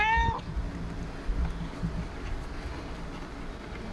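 Himalayan cat giving one short meow, rising in pitch, lasting about half a second.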